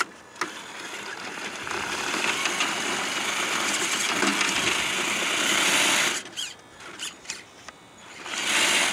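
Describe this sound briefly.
Traxxas TRX-4 RC rock crawler's electric motor and gearbox running in stops and starts as it climbs over rocks.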